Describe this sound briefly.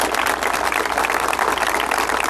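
A crowd of people applauding, many hands clapping at a steady level.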